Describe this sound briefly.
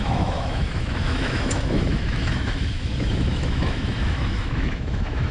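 Wind buffeting the action camera's microphone as a mountain bike rides fast down a hard-packed dirt trail, with tyres rolling over the dirt and the bike clattering in short knocks over bumps.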